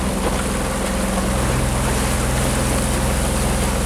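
Outboard motor of a small open boat running steadily under way, its low engine drone mixed with a steady hiss of wind and water rushing past.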